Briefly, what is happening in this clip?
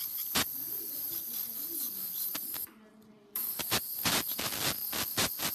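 Ultrasonic dental scaler running with a steady, high-pitched hiss from its tip and water spray as it scales calculus off a dog's teeth.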